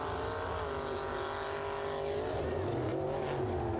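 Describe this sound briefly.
Big mud-truck engines revving hard, their pitch rising and falling again and again, as the trucks spin their tyres through deep mud.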